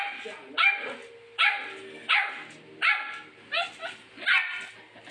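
A small dog barking repeatedly, about seven sharp barks evenly spaced roughly every two-thirds of a second.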